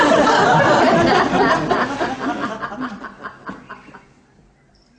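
Studio audience laughing: a burst of laughter that swells at once, holds for about two seconds, then dies away over the next two.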